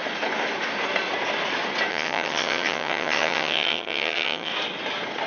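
Goods train of steel mineral wagons and a brake van rolling past, the wheels clattering over the rail joints, with a brief high squeal about three and a half seconds in.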